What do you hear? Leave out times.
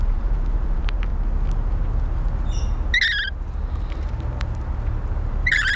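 Rainbow lorikeets screeching.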